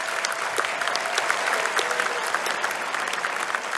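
A large audience applauding steadily: many hands clapping at once in a dense, even patter.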